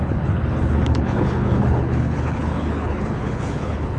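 Steady low rumble of a vehicle engine running, with a small click about a second in.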